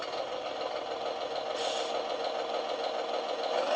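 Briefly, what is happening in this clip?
Simulated diesel truck engine sound played by an ESP32-based RC sound controller through the model's speaker, while the controller's shaker motor vibrates the truck.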